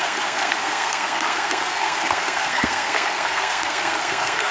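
Shallow river rapids: water rushing steadily over a stony riffle, an even rushing with little low rumble.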